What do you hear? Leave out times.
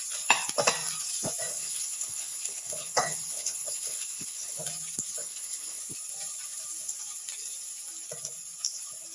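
Sliced onions sizzling in hot oil in a pot while a silicone spatula stirs them.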